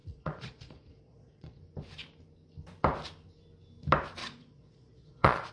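A kitchen knife cutting a block of cheese into cubes, the blade knocking down onto a plastic cutting board in about eight irregular chops. The sharpest strikes come in the second half.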